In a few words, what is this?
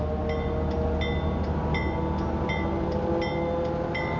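train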